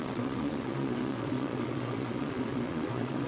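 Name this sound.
hair dryer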